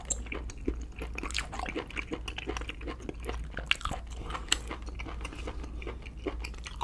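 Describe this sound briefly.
Close-miked eating: chewing and crunchy bites as a person eats a meal of hot pot, noodles, rice and kimchi, with a few louder bursts among the steady chewing.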